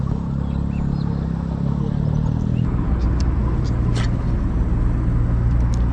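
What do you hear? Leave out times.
A motor vehicle engine running.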